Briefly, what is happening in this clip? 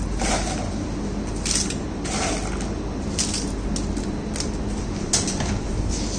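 Plastic-gloved hands placing fries and wedges on a foil-lined plate.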